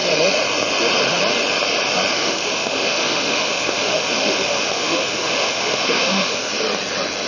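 XHDATA D-109 portable radio's speaker playing a weak shortwave signal from Radio Martí on 13820 kHz, mostly steady hiss and static with the programme buried underneath.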